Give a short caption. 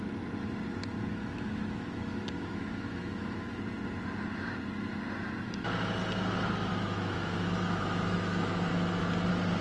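Schiltrac transporter's engine running steadily as the machine works a steep meadow with its loader-wagon body.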